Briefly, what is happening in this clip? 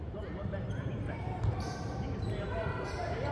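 Basketball game in a large gym: the ball bouncing on the hardwood court and sneakers squeaking as players run, over spectators' chatter.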